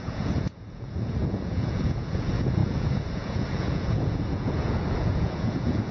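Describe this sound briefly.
Rough Caspian Sea waves surging and breaking in foam against shell-rock boulders, a continuous wash of surf, with wind buffeting the microphone.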